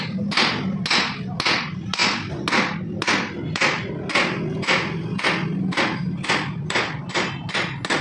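Steady, even hammer blows, about three strikes a second, during work on a tractor engine.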